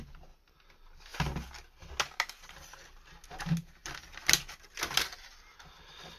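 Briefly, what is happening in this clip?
Irregular light plastic clicks and taps, with a few soft bumps, as the thin printed dial faces are lifted and peeled off a Ford Focus mk2 instrument cluster's plastic housing.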